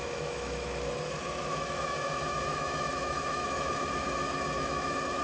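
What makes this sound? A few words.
lathe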